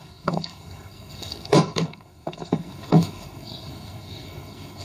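Partly filled plastic drink bottle flipped and knocking down onto wooden decking: a sharp thud about two seconds in and another about a second later, with a few lighter knocks between.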